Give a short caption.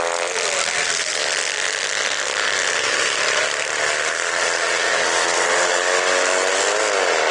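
Several kart-cross karts powered by Citroën 2CV 602 cc flat-twin engines racing on a dirt track. The engines rise and fall in pitch as the karts accelerate and back off through the bends.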